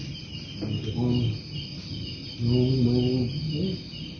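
Insects, such as crickets, chirping steadily in a high, pulsing trill of about four pulses a second. A faint low voice is heard twice, briefly about a second in and for about a second past the middle.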